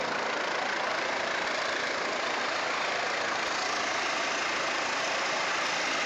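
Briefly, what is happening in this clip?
Eurocopter EC135 medical helicopter approaching and landing: steady, loud noise from its rotors and twin turbine engines, with a faint whine in it.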